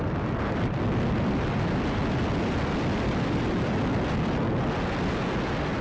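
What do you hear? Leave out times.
Bajaj Pulsar 180's single-cylinder engine running as the motorcycle is ridden, mixed with heavy wind rush on the microphone.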